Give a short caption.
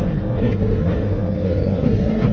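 Vehicle engine running at a fairly steady pitch with road and wind noise while driving at cruising speed, with occasional short knocks from the road.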